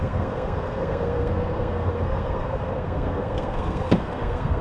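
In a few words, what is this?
engine noise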